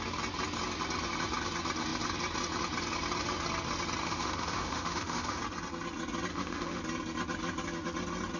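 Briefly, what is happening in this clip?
Evinrude 200 Vindicator V6 two-stroke outboard running steadily at idle out of the water, fed by a garden hose.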